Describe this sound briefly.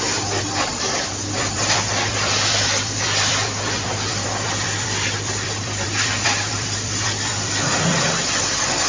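Garden hose spraying water onto a motorcycle's bodywork.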